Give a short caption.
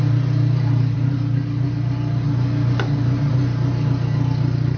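Turbocharged four-cylinder engine of a Dodge Neon SRT-4 with a big Precision turbo fitted, idling steadily and loud.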